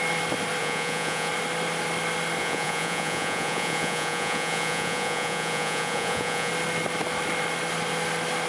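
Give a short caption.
Towing motorboat's engine running at a steady speed, a constant drone with a few held tones, over the rush of churning wake water.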